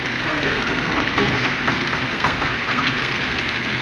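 HO-scale model freight train of steel-coil flat cars rolling past close by: a steady rolling hiss of its wheels on the track, with frequent light clicks.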